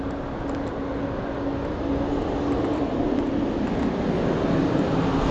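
A vehicle's steady engine hum over a wash of traffic noise, growing gradually louder.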